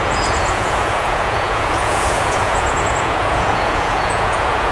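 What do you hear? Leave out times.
Woodland ambience: a steady rushing background noise with a low rumble under it, and faint, short, high chirps of small birds scattered through.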